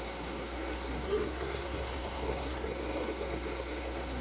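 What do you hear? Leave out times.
Diamond Laser Speedster XL wet band saw running steadily, its diamond blade cutting through a thick cut-glass ashtray. A steady motor hum with a high whine over it, unbroken throughout.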